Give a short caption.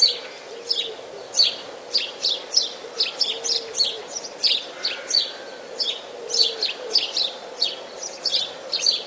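Birds chirping.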